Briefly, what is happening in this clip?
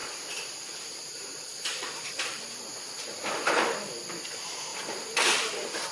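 Steady, high-pitched insect chorus.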